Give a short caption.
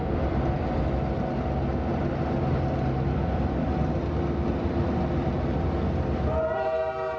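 Two diesel-electric locomotives, T357 and P22, running under power as they pull a passenger train out.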